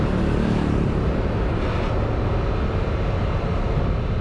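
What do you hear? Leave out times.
Motor scooter riding through street traffic: its small engine running steadily under road and wind noise.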